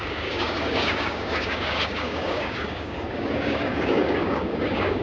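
BAE Hawk T1 jets flying past, a broad jet-engine noise that swells and is loudest about three and a half seconds in.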